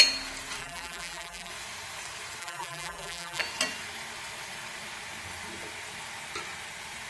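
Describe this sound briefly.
Garlic slices and curry leaves frying in a shallow layer of oil in a black kadai, a soft steady sizzle.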